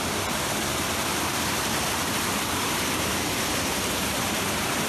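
Steady rush of a mountain creek's running water, an even hiss with no breaks.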